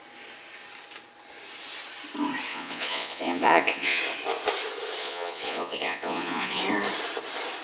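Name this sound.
balloon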